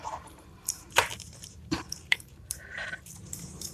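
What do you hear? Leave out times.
Close-miked eating.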